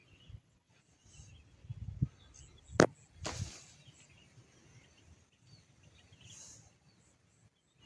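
Outdoor ambience over open rice paddies: an uneven low rumble of wind on the microphone with faint bird chirps. A single sharp knock about two and a half seconds in, followed by a short rustle.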